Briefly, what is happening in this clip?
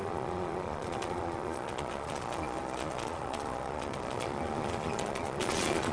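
Alexander Dennis Enviro500 double-decker bus underway, heard from inside the upper deck: steady engine and road noise with a whine that rises and falls again and again, and occasional knocks and rattles from the body.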